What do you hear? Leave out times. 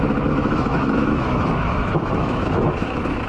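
300 cc two-stroke enduro motorcycle engine running under way, revving up and dropping back as the rider accelerates and shifts.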